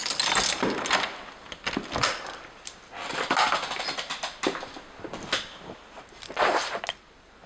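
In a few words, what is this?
handling noise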